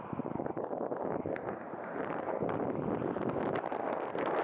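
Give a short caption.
Airflow rushing over the microphone of a camera worn in paraglider flight, buffeting unevenly.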